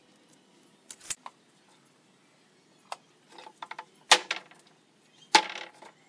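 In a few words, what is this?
circular saw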